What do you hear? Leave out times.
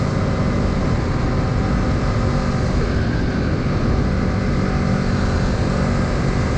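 Kawasaki Z650's parallel-twin engine running steadily under way, its pitch drifting a little up and down with the throttle, over a continuous rush of road and wind noise.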